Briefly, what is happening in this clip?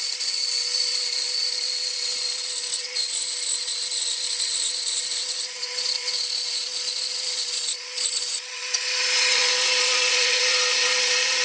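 Clarke benchtop bandsaw running with a steady motor hum, its blade cutting through a thick wooden block with a high-pitched hiss.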